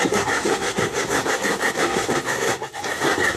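Coconut being grated by hand: quick, even scraping strokes, about six a second, with a short break about two and a half seconds in.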